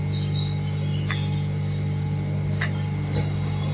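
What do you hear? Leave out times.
Kitchen knife cutting soft white bread into squares on a plastic chopping board: a few scattered taps of the blade on the board.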